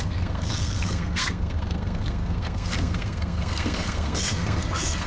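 Boat outboard motor running steadily at low trolling speed, a continuous low rumble. A few short clicks and brief hisses come and go over it.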